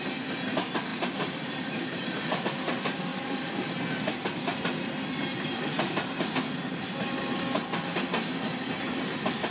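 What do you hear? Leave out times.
Covered hopper cars of a grain train rolling past at steady speed, their wheels clattering in a rapid, unbroken clickety-clack over a steady rumble.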